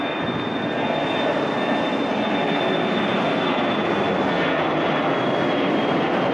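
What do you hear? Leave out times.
Boeing 737-500's CFM56-3 turbofan engines at takeoff power during climb-out.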